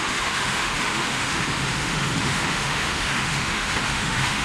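Heavy rain pouring steadily onto wet ground, an even, unbroken hiss.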